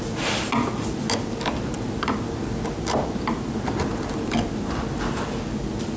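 Hand chisels paring wood in the inside corner of a routed picture-frame rabbet: a scattered series of light, irregular clicks and ticks as the edge bites and small chips break away.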